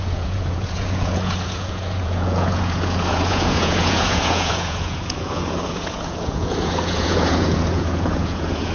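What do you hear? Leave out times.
Small waves washing up and draining back on a sandy, shelly beach in slow surges, with wind buffeting the microphone.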